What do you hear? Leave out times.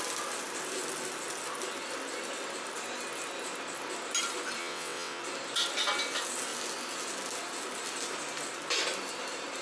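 Food sizzling in a hot wok, with a metal spatula scraping and knocking against the pan.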